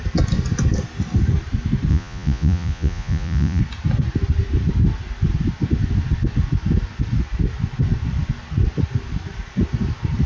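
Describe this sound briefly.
Typing on a computer keyboard: a steady run of irregular, dull keystroke knocks.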